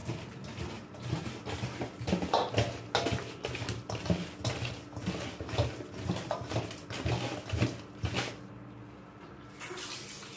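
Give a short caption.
Stinging catfish being rubbed and handled in a stainless steel bowl in a steel sink.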